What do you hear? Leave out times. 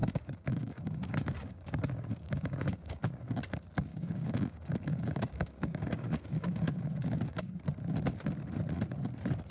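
Continuous low rumble with rapid, irregular clattering and knocking from moving fast along a sidewalk, with handling bumps on the phone's microphone.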